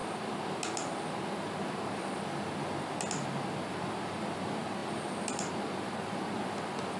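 Computer mouse button double-clicking three times, each a quick pair of sharp clicks about two seconds apart, opening folders in a file dialog, over a steady background hiss.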